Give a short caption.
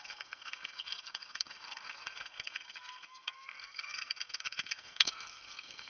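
A knife whittling the edge of a pallet-wood paddle blade, thinning it down: a steady run of small scraping, crackling cuts.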